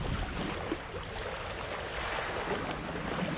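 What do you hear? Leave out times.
Small waves lapping at a lake shore, with wind on the microphone: a steady wash of water noise.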